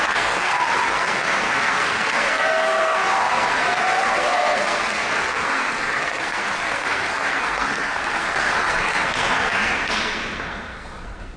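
Audience applauding in a concert hall, the clapping dying away about a second before the end.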